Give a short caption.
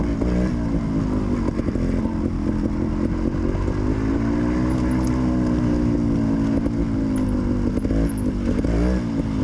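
Single-cylinder two-stroke engine of a GasGas TXT 250 trials bike under way, its pitch rising and falling with the throttle.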